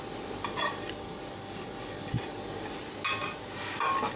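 A few quiet knocks and clinks as a plate of ladyfinger biscuits is set down on a towel-covered counter beside a glass baking dish: a low knock a little past two seconds in, then a couple of sharper clicks near the end.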